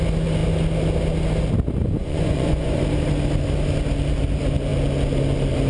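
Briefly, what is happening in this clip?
Honda CBR600RR's inline-four engine running at a steady cruise over a constant rush of wind and road noise.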